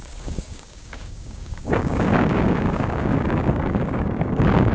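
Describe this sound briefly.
Wind rushing over the microphone of a camera carried by a skier moving downhill, mixed with the hiss of skis on packed snow.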